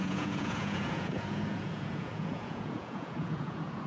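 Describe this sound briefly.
Inside a moving taxi: a steady engine hum and road noise.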